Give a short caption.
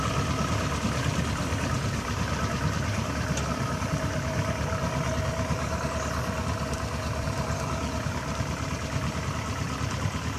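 Pontoon boat's motor running steadily at cruising speed, a low hum with a few held tones, growing slightly fainter as the boat moves away across the water.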